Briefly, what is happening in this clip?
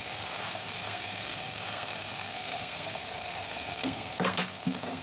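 Beef steak sizzling steadily on a hot grill pan.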